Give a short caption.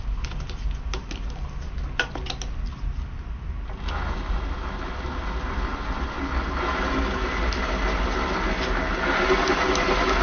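Scattered clicks and knocks of a workpiece being fitted into a three-jaw lathe chuck.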